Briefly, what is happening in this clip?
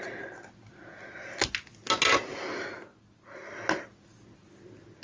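Scissors snipping through a stiff plastic casing stuck around a trading card.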